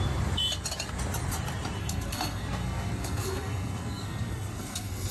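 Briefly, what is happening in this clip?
Eggs cracked one after another against the rim of a large flat street-food griddle (tawa), a run of sharp clicks over a steady rumble of road traffic.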